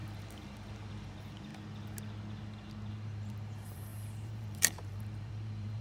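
One sharp click about four and a half seconds in, most likely the bail of a spinning reel snapping shut after a cast, over a steady low hum.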